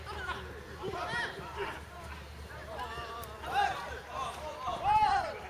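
Men's voices shouting and calling out during rugby play, a string of loud calls, the loudest a little after four and a half seconds in.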